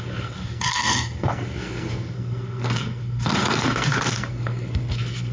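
Two short spells of crinkling and light clatter, about half a second in and again around three and a half seconds in, from handling a bag of rabbit pellets and the feed, over a faint steady hum.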